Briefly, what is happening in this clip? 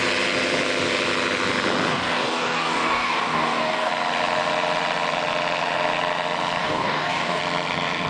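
Powered parachute's engine and pusher propeller running hard through the takeoff roll and climb-out.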